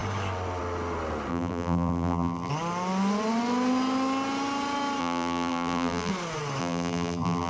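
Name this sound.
RC car engine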